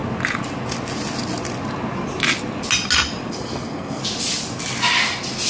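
Whole spices tipped from a plate into hot oil in a clay cooking pot: a few sharp clinks of crockery against the pot around the middle, then short sizzling rushes as coriander and cumin seeds land in the oil near the end.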